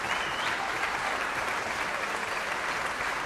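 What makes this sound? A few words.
applause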